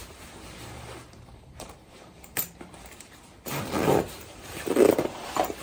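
Down puffer jacket's front zipper being engaged and zipped up, with the quilted nylon shell rustling. A single sharp click about two and a half seconds in, then louder, irregular swishes of zipper and fabric in the second half.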